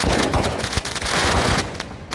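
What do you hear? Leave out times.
Consumer fireworks going off in a dense run of rapid crackling pops, with a few brief breaks.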